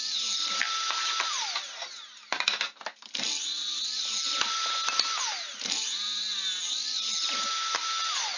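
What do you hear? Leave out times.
Sliding miter saw (Festool) at work.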